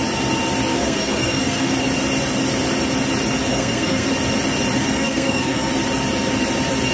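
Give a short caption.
Steady whine and rumble of an aircraft turbine.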